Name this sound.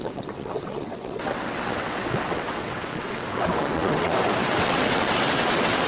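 ocean waves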